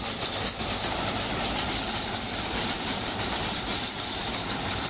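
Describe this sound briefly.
Panesar Crop Hunter combine harvester running under load, its engine and threshing machinery making a loud, steady drone as it cuts and threshes a heavy paddy crop.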